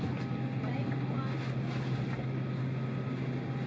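Cabin air-conditioning of a parked Airbus A320 running with a steady low hum, with a few faint clicks over it.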